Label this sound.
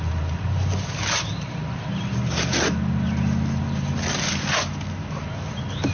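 mortar smearing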